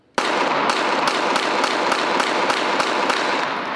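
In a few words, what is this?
pistol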